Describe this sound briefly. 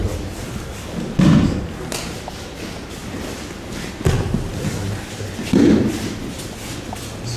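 Thuds and slaps of a body and hands hitting the mat in aikido breakfalls and throws. There are four impacts.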